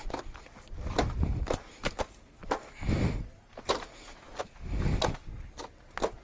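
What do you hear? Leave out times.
Dust being beaten and wiped off a motorcycle with a cloth.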